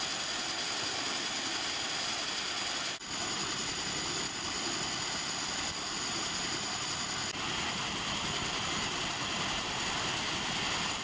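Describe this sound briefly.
Drilling machine running with a small 3/32-inch drill boring through a cast iron cylinder block.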